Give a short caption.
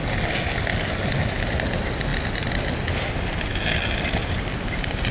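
Campfire crackling, with fry bread frying in a small skillet over the coals.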